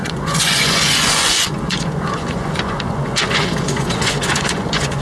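A kitchen knife slicing down through a held sheet of newspaper along its grain: a hiss of about a second that grows louder and stops abruptly. Afterwards the paper crackles and rustles a few times as it is handled.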